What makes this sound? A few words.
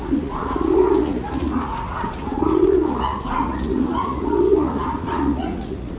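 pigeon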